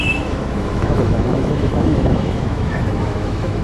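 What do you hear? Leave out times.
A two-wheeler riding slowly through a busy street: steady engine and road rumble.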